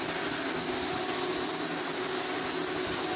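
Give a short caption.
Steady, loud industrial machinery noise: a continuous hiss with a thin high whistle that drifts slightly in pitch and a lower hum underneath, never pausing.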